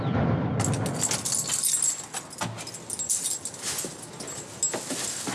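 A bunch of keys jangling and clicking as a door lock is worked, starting suddenly about half a second in and going on in quick irregular jingles.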